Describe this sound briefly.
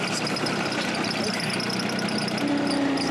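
An engine running steadily.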